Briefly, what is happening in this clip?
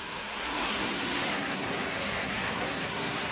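Two N700-series Shinkansen trains running through a station at speed, one after another.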